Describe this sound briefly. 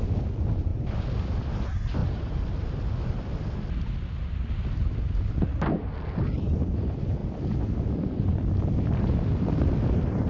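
Wind rushing over an action camera's microphone during a paraglider flight: a loud, steady low rumble that swells and eases with the gusts.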